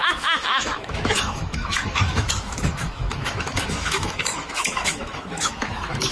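Eating crunchy pickled melon strips from a bowl with chopsticks: many irregular crisp clicks of crunching and chopsticks tapping the bowl.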